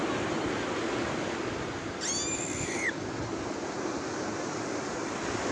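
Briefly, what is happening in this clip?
Small sea waves breaking on a beach in a steady rush.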